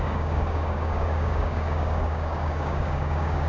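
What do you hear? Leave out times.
Detroit Series 60 inline-six diesel of a Peterbilt 389 glider running at highway speed, its exhaust note coming out through 8-inch chrome stacks.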